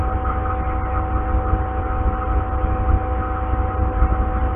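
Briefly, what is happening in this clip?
Steady low electrical hum with a few faint, even tones over a low hiss; nothing starts or stops.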